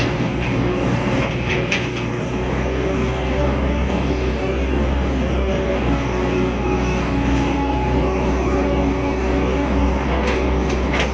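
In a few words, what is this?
excavator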